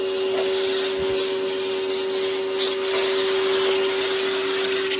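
Sun Joe 1450 PSI electric pressure washer running steadily, its motor and pump giving an even hum while the water jet hisses against a car door panel.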